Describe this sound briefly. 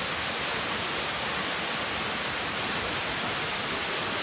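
Tiered waterfall spilling over rock ledges into a rocky stream.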